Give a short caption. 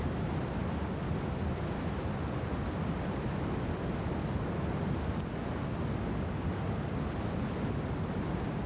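Whitewater rapid rushing, a steady, loud wash of churning water.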